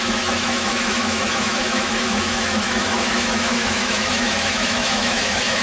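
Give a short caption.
Steady hiss and rumble of a 2-6-0 steam locomotive standing under steam, heard from inside its cab.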